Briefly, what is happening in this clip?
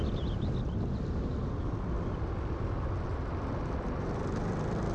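Wind buffeting the microphone over the steady low rumble of a moving vehicle.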